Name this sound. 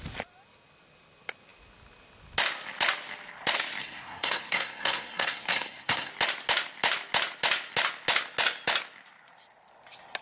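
carbine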